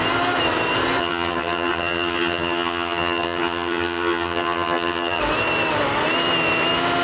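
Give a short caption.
Ryobi ONE+ 18V HP brushless 10-inch chainsaw.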